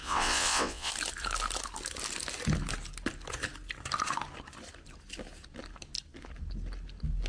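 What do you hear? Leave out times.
Close-up handling of a small plastic candy box and little candy pieces: scattered clicks, taps and crinkly crunches in short bursts, with quieter pauses between.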